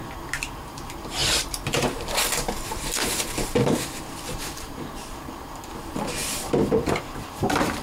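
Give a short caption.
Cardboard trading-card box being handled and opened by hand: scattered scrapes, rustles and clicks of cardboard.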